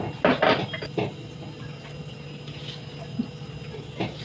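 A few light clicks and taps of a spoon against the pressure cooker and spice containers while spices are spooned onto meat, with a faint steady hum underneath.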